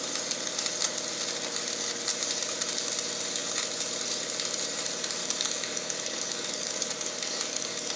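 Engine of an engine-driven welding generator running steadily, with a steady hiss over it.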